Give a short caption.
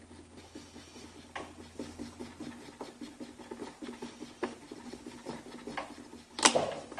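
Plastic air filter cover of an Echo PB-500T backpack blower being fitted back over the new carburetor and fastened by hand: irregular clicks, taps and rubbing of plastic parts.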